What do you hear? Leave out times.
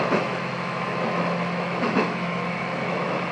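KiHa 120 diesel railcar running along the line.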